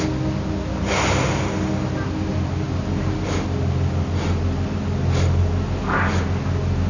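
Short sniffs of breath drawn in through the nose, several seconds apart, with one longer, stronger breath out through the nose about a second in. This is pranayama breathing, the inhalation taken in separate sniffs and the exhalation in one. A low steady hum runs underneath.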